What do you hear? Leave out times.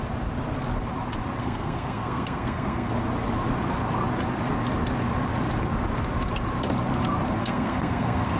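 Boat motor running steadily.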